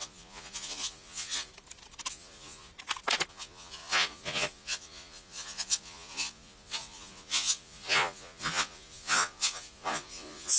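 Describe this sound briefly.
Hand disassembly of a Zoom H3-VR recorder: a string of sharp clicks and small rattles from screws and plastic casing parts being handled.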